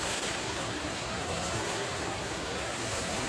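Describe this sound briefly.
Steady rush of a shallow river's current flowing past at water level.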